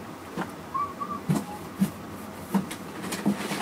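Light knocks and rustles of cardboard figure boxes being handled, set down and picked up, with a faint short two-note chirp about a second in.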